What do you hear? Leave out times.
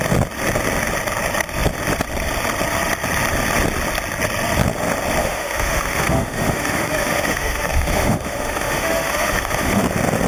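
Skis running fast over snow, picked up by a camera mounted on the ski itself: a loud, steady rumbling hiss from the bases and edges on the snow, with frequent small knocks as the ski rides over bumps.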